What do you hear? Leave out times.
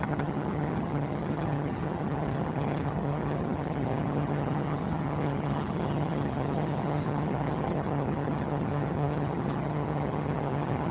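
Steady roar of a Taiwan High Speed Rail 700T train running at speed through a tunnel, heard inside the carriage.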